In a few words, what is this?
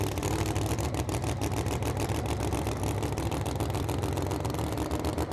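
drag car engine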